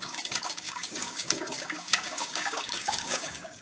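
A dog splashing in the water of a toilet bowl with its head down in the bowl: an irregular, continuous run of small splashes and sloshes.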